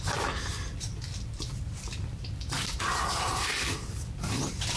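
Rustling and scraping of a nylon safety flag being worked off the top of an LED whip by hand, loudest for about a second around three seconds in.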